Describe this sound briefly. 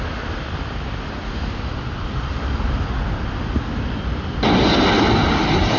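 Turbofan engines of twin-jet airliners on final approach and touchdown, a steady jet noise with deep rumble, in clips edited together.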